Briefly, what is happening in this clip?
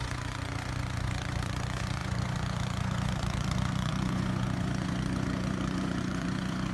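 Walk-behind gasoline snowblower engine running steadily under load as it throws snow from its chute.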